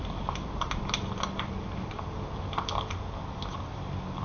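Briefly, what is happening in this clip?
Light, irregular clicks and rustles of hands handling electrical wire and small barrel crimp connectors, over a faint low hum that comes and goes.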